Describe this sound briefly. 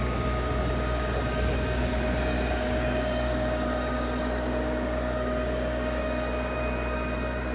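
John Deere 3032E compact tractor's diesel engine running steadily, driving a 15 kW Winco PTO generator through its PTO driveline: a constant low drone with a faint steady hum above it.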